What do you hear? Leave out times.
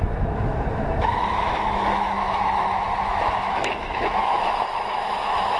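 Wind rushing over the camera's microphone and tyre noise from a custom cruiser bicycle with a knobby tyre coasting down an asphalt road.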